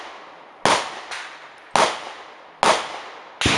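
Subcompact CZ 2075 RAMI 9mm pistol firing four sharp shots about a second apart, slow deliberate fire on a string. Near the end comes a fifth, less sharp report with a longer tail.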